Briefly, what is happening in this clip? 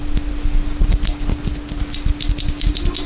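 A single broken-in Novelkeys Cream mechanical keyboard switch, POM stem in a POM housing, pressed and released by hand again and again.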